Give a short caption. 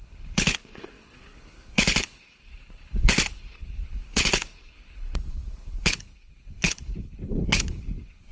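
Suppressed AK-pattern rifle with a Dead Air Wolverine PBS-1 suppressor firing single shots.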